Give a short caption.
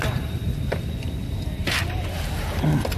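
Sharp clicks and knocks.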